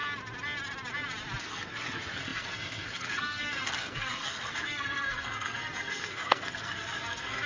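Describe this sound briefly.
Culiau Customizer cordless engraving pen running in a high buzzing whine, its pitch wavering as the bit cuts small window openings through clay.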